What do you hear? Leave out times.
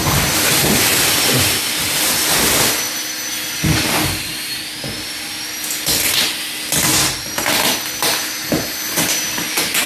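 Packing tape being peeled and ripped off a plastic-wrapped cardboard box.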